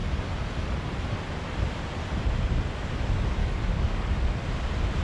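Sea surf washing over rocks along the shore, with wind buffeting the microphone.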